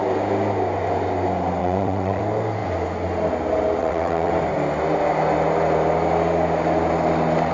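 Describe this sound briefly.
UAZ-469 off-roader's engine working hard as it wades through deep water and mud, the revs rising and falling.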